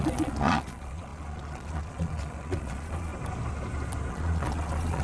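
Boat engine idling, a steady low hum, with one brief sharper noise just under half a second in.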